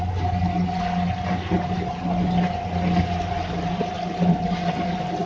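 Twin brushless electric motors of a small homemade plywood boat running at a steady cruising throttle, a held whine over a low hum, with water rushing and splashing along the hull.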